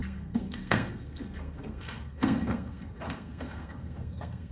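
Cardboard packing scraping and rustling as a cardboard sleeve is pulled off a welding machine, with a few sharp knocks, the clearest about a second in and again around two and a half seconds in.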